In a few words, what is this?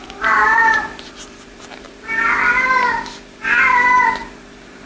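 cat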